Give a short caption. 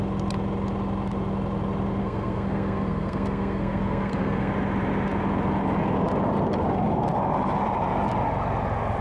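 A motor vehicle passing by, over a steady low hum.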